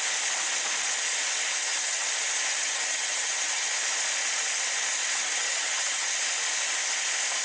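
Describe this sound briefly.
Wood-Mizer LT40 portable sawmill's engine running steadily at a constant speed between cuts, with no sawing.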